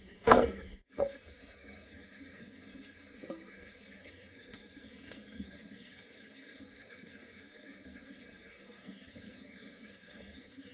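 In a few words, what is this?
knocking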